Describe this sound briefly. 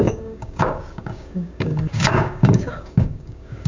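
Chef's knife chopping carrot and other vegetables on a wooden cutting board, with irregular knocks of the blade on the board.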